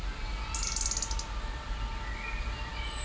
cologne, stadtgarten, gehweg nord, parkbank
auf gehweg an parkbank stehend -
stereofeldaufnahmen im juni 08 - nachmittags
project: klang raum garten/ sound in public spaces - in & outdoor nearfield recordings